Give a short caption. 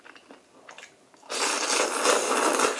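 Close-up eating sounds of a person eating instant black bean noodles.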